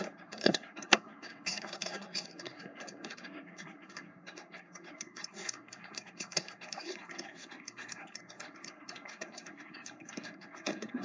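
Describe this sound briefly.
Wind-up Big Ben-style alarm clock, pieced together from parts, being wound by its key with a stiff mainspring.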